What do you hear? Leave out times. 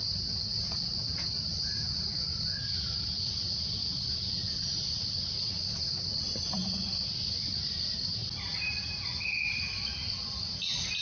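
Steady high-pitched insect chorus buzzing without a break over a low rumble.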